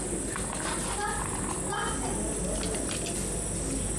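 Steady background hum with a thin high whine, and a few short, faint pitched calls, about a second and two seconds in.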